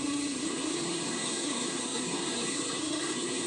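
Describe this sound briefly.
BlackBoxVac Hurricane vacuum hold-down pump running with a steady motor hum and whir.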